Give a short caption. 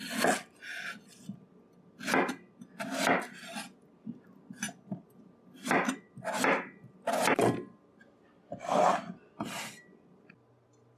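Kitchen knife cutting peeled potatoes into chunks on a wooden cutting board: a series of separate, irregularly spaced chops, some in quick pairs, each blade stroke knocking on the wood.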